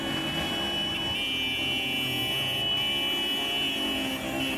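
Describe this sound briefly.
Many small motorcycles running together, their engines idling with revs rising and falling here and there.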